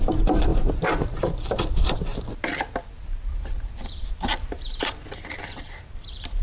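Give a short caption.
Food-preparation handling: a series of sharp knocks and smaller clicks and rubbing on a wooden surface.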